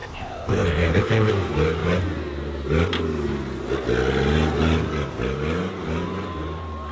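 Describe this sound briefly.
Off-road competition buggy's engine revving hard under load while climbing out of a dirt trench, its pitch surging up and dropping back again and again.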